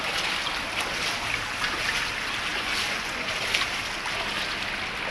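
Floodwater sloshing and lapping, a steady wash of water noise with small splashes.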